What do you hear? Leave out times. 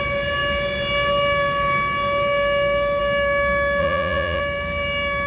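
Mechanical siren with one pitched tone.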